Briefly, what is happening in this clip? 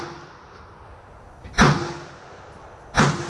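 Semi-automatic pistol fired shot by shot.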